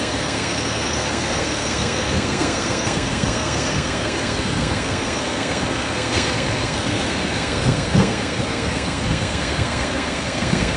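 Hydraulic power unit of a homemade cargo lift, electric motor and pump running steadily while the platform is raised, with a faint high steady whine. A brief knock sounds about two-thirds of the way through.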